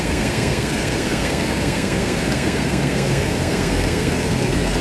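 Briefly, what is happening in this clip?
Heavy rain pouring down on a road, a steady hiss, mixed with the tyres of passing cars on the wet road.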